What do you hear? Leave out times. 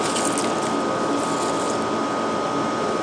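Gloved hands scraping and crunching through ash and lumps of aluminium dross from melted cans on the floor of a Satanite-lined foundry furnace, with scratchy clicks over a steady background hum.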